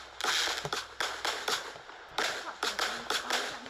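Vulcan Neon firework firing: a rapid run of shots bursting in the air with crackle, about two or three bangs a second.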